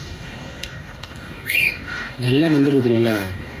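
A man's drawn-out, appreciative 'mmm' hum while chewing, rising and falling, starting about two and a half seconds in, with a crow cawing in the background.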